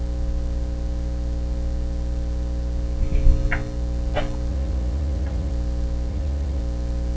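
Steady electrical hum, with a soft knock and a few faint clicks about three to four seconds in.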